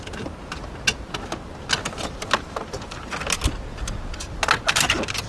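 Plastic clicks and rattles as a Subaru Forester's center dash bezel and its HVAC control cables are worked loose and pulled out. The clicks are scattered and irregular, with a quick run of louder snaps near the end.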